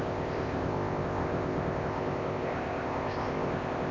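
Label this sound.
ocean surf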